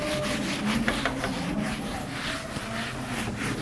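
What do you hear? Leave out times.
Whiteboard eraser rubbed rapidly back and forth across a whiteboard, a long run of scrubbing strokes wiping the board clean.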